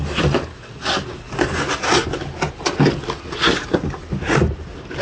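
Corrugated cardboard being handled and folded together: irregular rubbing and scraping with soft knocks.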